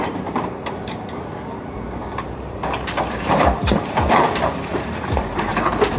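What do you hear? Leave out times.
Riding mower being pushed and steered by hand.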